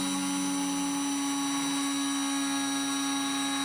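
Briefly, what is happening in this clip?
DIY CNC router spindle, a brushless RC airplane motor, running with a steady whine while the router mills a wooden blank.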